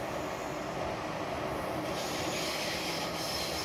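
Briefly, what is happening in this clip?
MTR M-Train metro car running through a tunnel, heard from inside the car: a loud, steady rumble of wheels and running gear.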